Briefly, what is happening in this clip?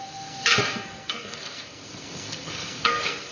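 Metal ladle stirring shallots, green chillies and curry leaves frying in hot oil in a large aluminium pot.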